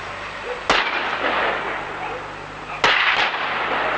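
Two gunshots about two seconds apart, each ringing on in a long echo off the surrounding hillsides; a fainter crack follows right after the second shot.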